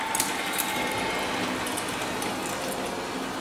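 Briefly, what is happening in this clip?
Dense mechanical clatter with scattered sharp clicks.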